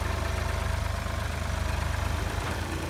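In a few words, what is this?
tractor engine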